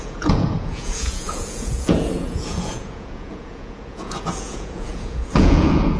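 Suzuki Wagon R's rear tailgate being opened, with a couple of latch and hinge clunks, then slammed shut about five seconds in; the slam is the loudest, deepest thump.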